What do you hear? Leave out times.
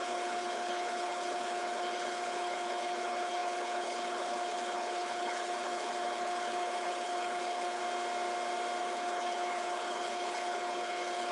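A steady electric-motor whir with a constant whine over a noisy hiss.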